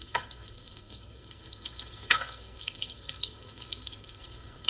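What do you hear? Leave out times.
Breaded broccoli florets frying in hot oil in a pan: a steady crackling sizzle made of many small pops.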